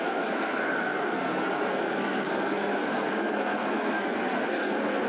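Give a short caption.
Honda ST1100 V4 touring motorcycle riding along a freeway in traffic: a steady rush of wind and road noise over the engine.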